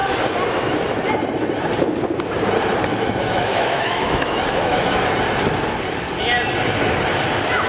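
Indistinct chatter of several voices over a steady background hubbub, with a few short faint knocks.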